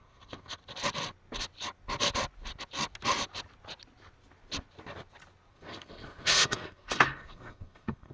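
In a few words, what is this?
pet handling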